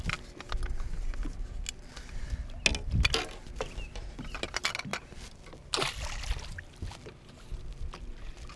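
Clicks, knocks and clatter of fishing gear being handled on a boat's deck, over a faint steady low hum, with a brief hiss about five and a half seconds in.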